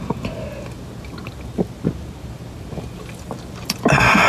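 A person drinking from a can of soda, with a couple of faint swallows, then a short breathy exhale near the end.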